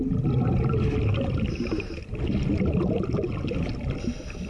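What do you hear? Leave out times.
Underwater bubbling and gurgling.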